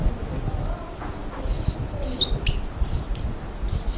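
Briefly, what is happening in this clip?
Dry-erase marker squeaking and ticking against a whiteboard as numbers are written: clusters of short, high squeaks with a few brief gliding squeals among them.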